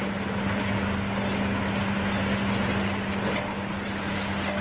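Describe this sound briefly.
Long-reach demolition excavator's diesel engine running steadily with a constant low hum, with a faint knock now and then.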